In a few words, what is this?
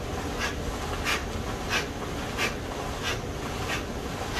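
breathing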